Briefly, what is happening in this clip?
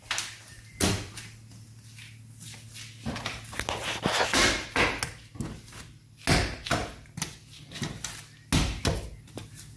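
A soft mass of pizza dough thudding and slapping on a stone countertop as it is folded and rounded into a ball by hand: a series of irregular thuds.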